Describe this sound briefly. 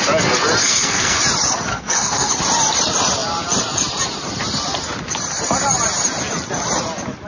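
Indistinct voices of nearby people, heard on and off, over a steady high hiss.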